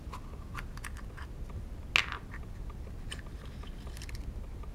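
Yellow plastic Kinder Surprise capsule being worked open by hand, with small plastic clicks and one sharp snap about two seconds in as the halves come apart. Light crinkling of the wrapped toy packet inside follows.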